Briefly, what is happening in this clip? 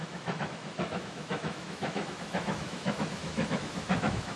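Steam locomotive hauling a train of coaches under steam, its chimney exhaust beating in a steady rhythm over a hiss of steam.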